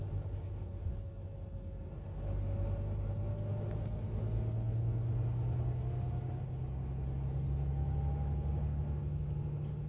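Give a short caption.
A single-decker bus's diesel engine and drivetrain heard from inside the passenger saloon as the bus drives along.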